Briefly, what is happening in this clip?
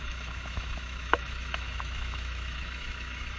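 Caterpillar skid steer's diesel engine running steadily.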